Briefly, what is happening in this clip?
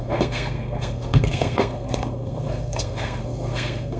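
Close-miked eating of ice cream with vanilla cookies: soft chewing and wet mouth clicks, scattered through.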